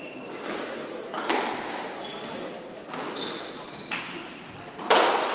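A squash ball being struck by racquets and hitting the court walls during a doubles rally: a sharp crack every second or so, the loudest about five seconds in. Short high squeaks of court shoes on the wooden floor come in between.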